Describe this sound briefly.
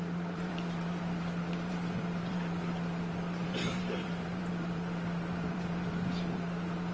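Steady low motor hum over the wash of water around a crowd of nurse sharks in the shallows.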